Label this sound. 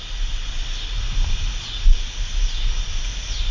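dam water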